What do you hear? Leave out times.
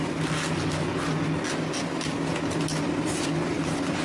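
Heat-wilted banana leaf being cut with a knife and handled, a run of short crisp rustles and scrapes against a wooden board. A steady low hum runs underneath.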